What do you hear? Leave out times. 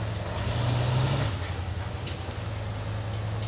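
Diesel engine of a loaded logging truck running steadily as it drives off down a dirt forest road.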